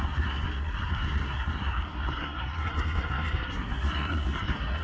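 Wind buffeting the microphone of a motorcycle riding at highway speed, a heavy, uneven rumble, with engine and road noise beneath it.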